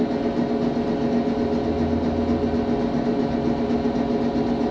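An engine or motor running at one steady speed, a constant drone that holds the same pitch.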